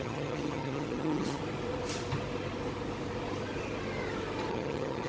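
Indoor shopping-mall ambience: a steady hum with faint distant voices now and then.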